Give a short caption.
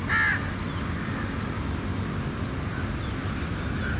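Outdoor ambience in a grove: a steady high-pitched insect drone, with a few short bird calls.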